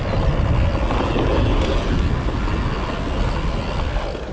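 Mountain bike rolling fast down a dirt trail: tyre noise and wind buffeting the camera microphone in a steady low rumble, with a sharp click near the end.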